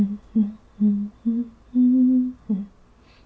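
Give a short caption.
A woman humming a slow, wordless tune to herself in held notes broken into short phrases.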